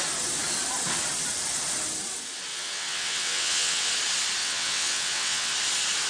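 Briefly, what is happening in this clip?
Steam locomotive standing with steam blowing off at its front.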